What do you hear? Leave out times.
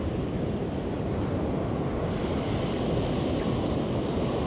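Ocean surf breaking and washing up a sandy beach, a steady rushing wash of waves.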